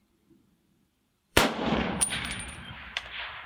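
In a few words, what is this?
rifle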